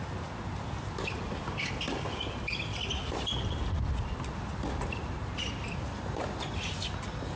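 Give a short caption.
Tennis rally on a hard court.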